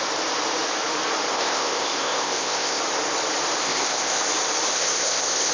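Honey bees buzzing steadily at the hive entrance, fanning their wings to ventilate and cool the hive in hot weather.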